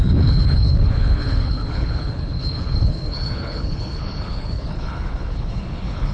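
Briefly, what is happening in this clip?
Whine of the E-flite UMX A-10 Thunderbolt II's twin electric ducted fans in flight.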